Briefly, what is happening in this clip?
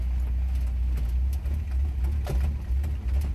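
A vehicle's engine running hard, heard from inside the cabin while lapping a dirt track.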